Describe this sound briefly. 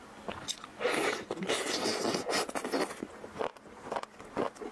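Close-miked eating sounds: rapid wet chewing clicks and mouth smacks.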